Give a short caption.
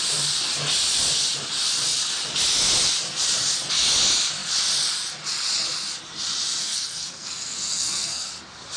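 Lancashire & Yorkshire Railway Class 21 'Pug' 0-4-0 saddle tank steam locomotive working a short freight train: loud hissing of steam from its open cylinder drain cocks, pulsing with each exhaust beat.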